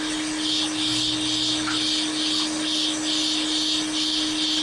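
A hot air rework gun running as it heats up, with a steady hum, under a rhythmic high chirping that pulses about twice a second.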